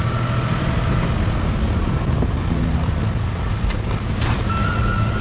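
Vehicle being driven off-road, with a steady engine hum and rumbling road noise.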